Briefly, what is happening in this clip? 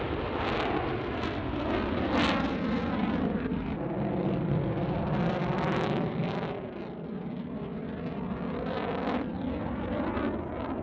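Eurofighter Typhoon fighter jets' engines running loudly through a dogfight display.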